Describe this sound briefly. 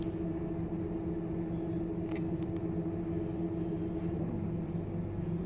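Scania K230UB bus's five-cylinder diesel engine idling steadily, heard from inside the passenger saloon, with a few light rattles.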